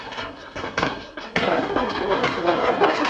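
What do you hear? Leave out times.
A violent fistfight in a room: a run of thuds and knocks.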